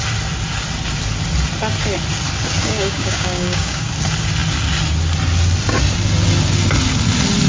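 Durian flowers stir-frying in a pan, sizzling steadily while being stirred, with a single sharp knock about six and a half seconds in.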